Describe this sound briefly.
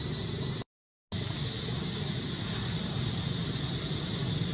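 Steady outdoor background noise.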